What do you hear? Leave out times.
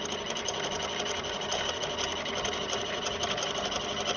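Central Machinery 93212 benchtop mini lathe running steadily while a twist drill held in the tailstock chuck cuts a starting hole into the face of a spinning bolt, with a rapid irregular ticking throughout. The drill has no center-drill start and wobbles a little until the hole is deep enough.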